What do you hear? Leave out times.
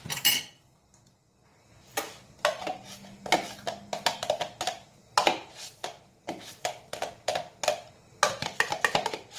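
Cutlery clinking and scraping against dishes in a quick, irregular run of clicks with short pauses, ending in one sharp clack.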